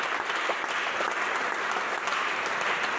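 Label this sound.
applause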